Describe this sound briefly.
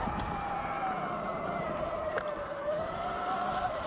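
Sur Ron Light Bee X electric dirt bike's motor whining, rising and falling in pitch as the throttle and speed change, over a low rumble from the ride, with a couple of sharp knocks.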